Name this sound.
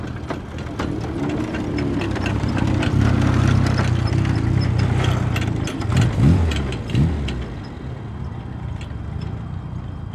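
aircraft engine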